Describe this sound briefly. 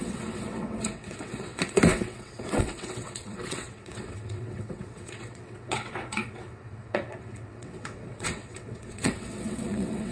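A cardboard shipping box being opened: a box cutter slits packing tape, and cardboard flaps are torn and pulled open, with kraft-paper packing crinkling. The sound is a run of irregular rustles and sharp cracks.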